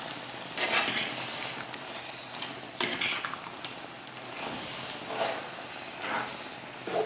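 Spinach and potato pieces sizzling softly in a frying pan while a spoon stirs them, scraping through the food and against the pan every second or two.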